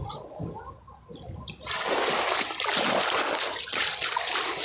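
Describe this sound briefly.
Small, gentle waves lapping at a sandy shoreline, water washing up onto the sand and running back.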